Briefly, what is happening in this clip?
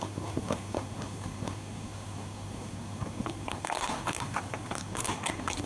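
Lop-eared rabbit crunching and chewing a piece of food, in several short runs of rapid, crisp bites with pauses between them.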